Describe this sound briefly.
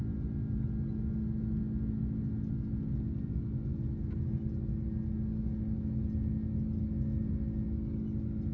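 Airbus A330-300's twin turbofan engines heard from the cabin spooling up to takeoff thrust.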